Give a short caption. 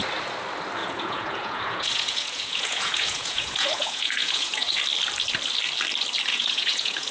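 Breaded chicken strips deep-frying in hot oil in a cast-iron kazan: a steady sizzle full of sharp crackling pops.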